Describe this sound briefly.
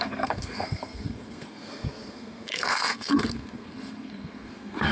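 Hands handling a pickup's steel rear differential cover against the axle housing: scattered light metal clicks and taps with rustling. There are a few louder scraping rustles, the last as the camera itself is moved and handled.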